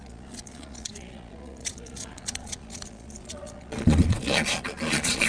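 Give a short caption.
Metal tools scraping and rubbing on an old fan's rusty push-button switch block, with scattered clicks and knocks as it is worked on by hand.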